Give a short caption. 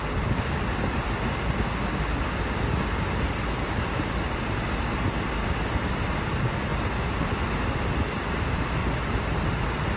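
Steady rushing road and tyre noise of a car cruising at highway speed, heard inside the cabin, with engine drone mixed in. It holds level and unchanging throughout.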